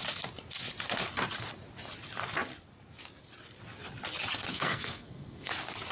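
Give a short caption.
Paper pages of a handmade junk journal being turned and handled by hand: rustling and crinkling in several short bursts with a few sharp clicks, separated by brief quiet gaps.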